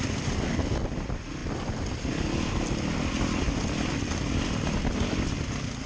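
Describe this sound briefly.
Off-road dirt bike engine heard from the rider's helmet, revving up and down under load while riding a muddy trail.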